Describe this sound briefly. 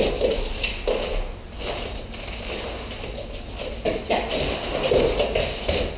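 A dog moving about on a carpeted floor, with scattered soft knocks from its feet and the bowl, and a quiet voice now and then.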